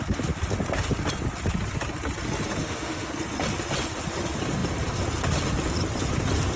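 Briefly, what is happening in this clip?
Rail bike rolling on steel rails: a steady rumbling clatter of the wheels on the track, broken by frequent sharp clacks.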